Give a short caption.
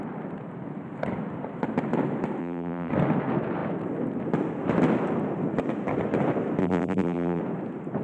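Aerial firework shells bursting in a continuous barrage, like a finale.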